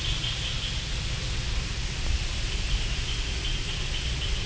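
Steady background hiss with no distinct sounds.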